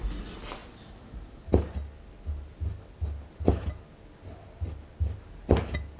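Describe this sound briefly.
Chinese cleaver slicing pork kidney on a thick wooden chopping block.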